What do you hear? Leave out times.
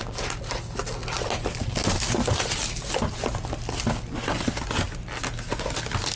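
Plastic shrink wrap being torn and crumpled off a trading-card box: irregular crinkling with many short, sharp crackles and taps.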